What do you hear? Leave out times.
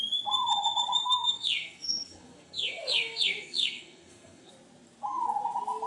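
Zebra dove (perkutut) singing.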